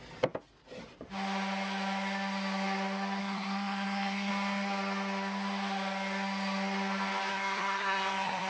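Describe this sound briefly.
A few knocks.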